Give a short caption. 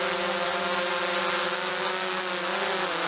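A DJI Mavic 2 quadcopter hovering close by, its propellers giving a steady multi-toned whine that wavers in pitch as it is manoeuvred.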